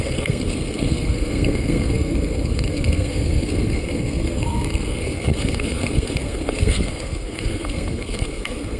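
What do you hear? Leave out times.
Wind buffeting the camera microphone and the low rumble of a mountain bike rolling over a dirt trail, with sharp clicks and knocks now and then as it rattles over bumps.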